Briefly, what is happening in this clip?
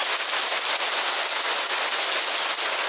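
Steady rain: an even hiss of many small drops that does not let up.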